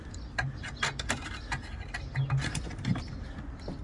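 Scattered light metallic clicks and ticks from rusted car-body sheet metal being worked by hand as a pie-cut flap is dug out and peeled up.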